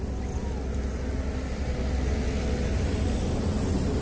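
A motor vehicle's engine running with a low rumble that grows steadily louder, as of a vehicle drawing near.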